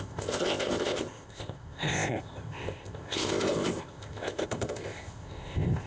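Metal mail-slot flap in a door clattering and rattling in several bursts as an envelope is pushed in and a cat shoves it back out, with paper scraping through the slot.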